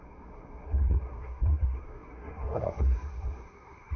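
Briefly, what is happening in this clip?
Muffled underwater sound heard through a camera housing.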